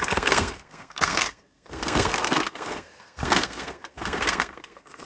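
Crumpled kraft packing paper rustling and crinkling in irregular bursts as hands dig through it in a cardboard box.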